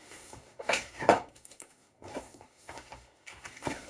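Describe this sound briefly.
Packaging being handled while a mechanical keyboard is unboxed: irregular crinkling and rustling of plastic wrap with knocks of the keyboard and cardboard box.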